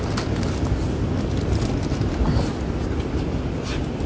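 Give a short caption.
Steady low outdoor rumble, with a few faint short rustles and taps as someone climbs over a wooden railing.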